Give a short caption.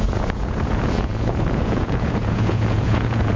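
Quadcopter drone's motors and propellers buzzing steadily, heard through the camera carried on the drone itself.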